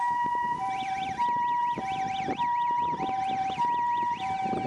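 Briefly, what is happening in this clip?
Police car siren: two short bursts of fast warbling.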